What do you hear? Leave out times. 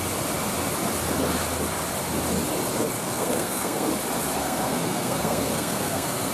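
High-pressure washer jet spraying steadily onto a truck's steel side rails, chassis and tyres, a constant loud hiss of water striking metal and rubber. A low hum comes and goes under the spray during roughly the first two-thirds.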